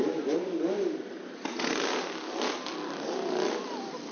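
Motorcycle engines running as bikes ride along the street, with a louder burst of revving about one and a half seconds in.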